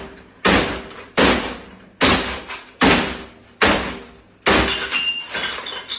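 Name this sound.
hammer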